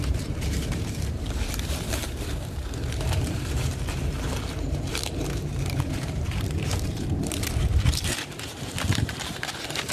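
Dry leaves and dry grass crinkling and crackling as hands fold and squeeze them into a tinder bundle, the crackling growing denser and louder over the last few seconds. A low rumble runs underneath and drops out about seven and a half seconds in.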